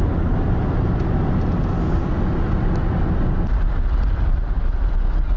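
A car driving at road speed: steady engine, tyre and wind rumble, heard from inside the cabin. The low rumble grows heavier about three and a half seconds in.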